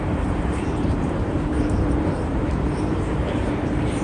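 Steady low rumble with a faint, even hum running through it, with no clear start or stop.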